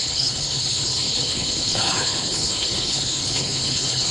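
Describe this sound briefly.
Steady chorus of insects in the surrounding grass.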